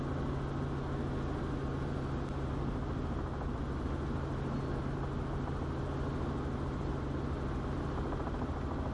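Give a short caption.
Robinson R44 helicopter in cruise flight, heard from inside the cabin: a loud, steady drone of the piston engine and rotors with a constant low hum.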